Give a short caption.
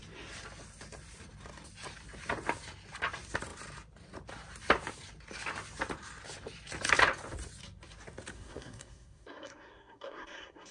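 Toy packaging being handled and opened by hand.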